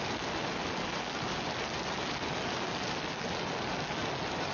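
Steady rain falling, an even, unbroken hiss. A brief click comes right at the start.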